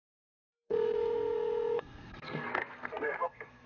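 A telephone tone on the line, a single steady tone for about a second, then clicks and short muffled voice sounds as the call is answered.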